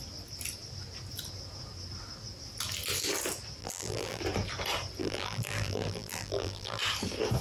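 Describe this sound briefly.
Close-miked chewing and crunching of fried chicken dipped in chutney.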